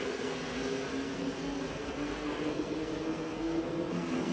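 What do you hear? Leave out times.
Street traffic: a motor vehicle's engine hum grows steadily louder and rises a little in pitch as it approaches.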